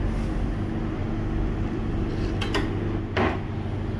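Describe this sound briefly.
Kitchen drawers being pulled open and pushed shut.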